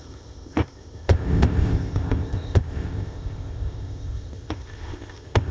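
Aerial firework shells bursting: a loud bang about a second in, two more within the next second and a half, and another near the end, with fainter pops between and a low rumble throughout.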